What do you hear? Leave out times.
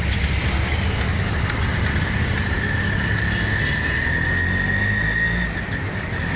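Auto-rickshaw's small engine running as it rides through traffic, heard from inside the open cab.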